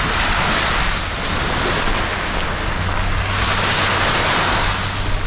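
Sea waves washing onto the beach, one wave swelling up and falling away about three and a half seconds in, with wind buffeting the microphone as a low rumble.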